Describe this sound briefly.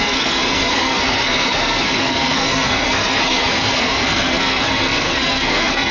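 Vertical band sawmill cutting lengthwise through a large teak log: the blade runs through the wood with a steady, even whine over a hiss of sawing.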